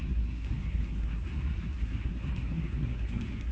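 Vehicle engine running steadily with a low rumble, heard from inside the moving vehicle.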